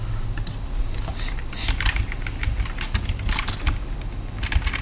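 Computer keyboard typing in a few short runs of keystrokes.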